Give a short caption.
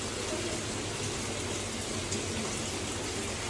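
Aquarium water circulation running steadily: an even hiss of moving water with a low hum underneath.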